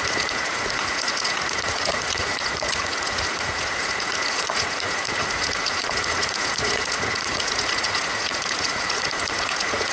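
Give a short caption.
Underwater coral-reef crackle: faint, irregular clicks and ticks scattered throughout, over a soft hiss and a steady faint high tone.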